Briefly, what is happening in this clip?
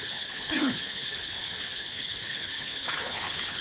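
Steady, high insect drone, with several splashes of monkeys jumping into pond water.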